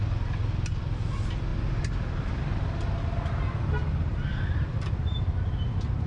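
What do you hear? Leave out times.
Street traffic: vehicle engines running in a continuous low rumble.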